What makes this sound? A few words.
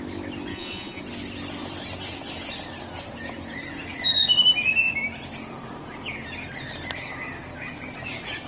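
flycatcher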